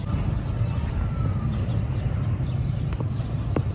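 Low wind rumble on the microphone with faint bird chirps, and one sharp knock near the end: a plastic cricket bat striking a ball.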